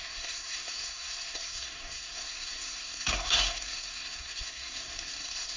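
Gnocchi frying in hot oil in a nonstick pan, a steady sizzle. About three seconds in comes a short, loud double clatter as the pan is handled, and near the end a spatula stirs through the gnocchi.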